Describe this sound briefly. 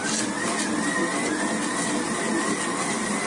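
Electric stand mixer kneading bread dough with its dough hook: the motor's whine climbs in pitch as it speeds up.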